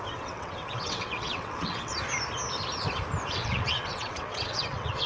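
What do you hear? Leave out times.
Small garden songbirds chirping and calling, many short high calls scattered throughout, over a steady faint background noise.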